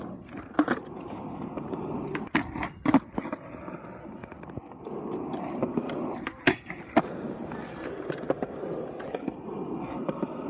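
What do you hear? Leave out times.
Skateboard rolling over street pavement.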